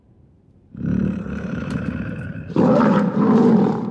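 A tiger roaring: the sound starts about a second in and swells into a louder roar near the end, then fades away.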